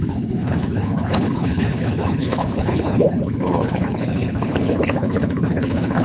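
A small engine running steadily, a low drone with a fast even pulse.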